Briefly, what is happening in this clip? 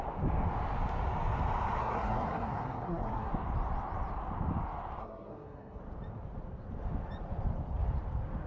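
Wind buffeting the microphone of a camera on a moving bicycle, a steady rumbling noise.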